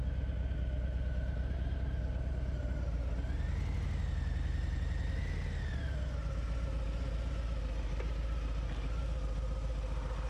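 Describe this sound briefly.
Cruiser motorcycle engine rumbling at idle.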